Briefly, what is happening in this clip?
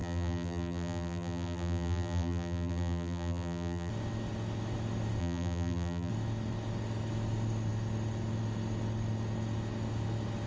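Aeroprakt A.22-LS Foxbat light aircraft in flight, its piston engine and propeller running as a steady, unchanging drone with a strong low hum. There are no changes in power.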